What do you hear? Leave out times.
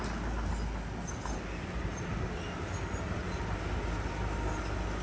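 Heavy diesel earthmoving machinery running steadily with a deep rumble, and a few light clicks here and there.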